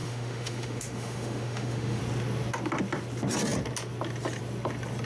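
Hand screwdriver backing small Phillips screws out of a battery chainsaw's plastic housing: scattered small clicks and scrapes, with a louder clatter about three and a half seconds in. A steady low hum sits under it all.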